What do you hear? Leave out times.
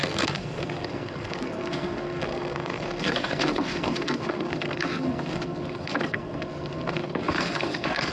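Wooden ema plaques clicking and clacking against one another while one is handled and tied by its cord onto a rack of hanging plaques. The clacks come in small clusters, over a steady background hum.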